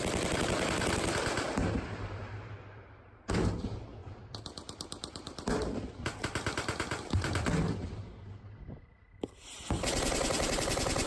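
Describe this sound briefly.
Machine-gun fire: repeated bursts of rapid automatic fire, one after another, each trailing off in an echo.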